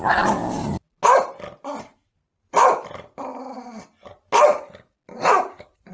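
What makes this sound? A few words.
lion, dog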